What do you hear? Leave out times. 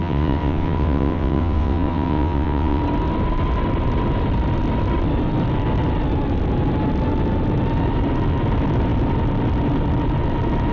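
Brushless motors and propellers of a 3-inch FPV racing drone in flight: a steady whine that wavers slightly in pitch with throttle, heard through a low-fidelity onboard audio feed under a loud rushing noise.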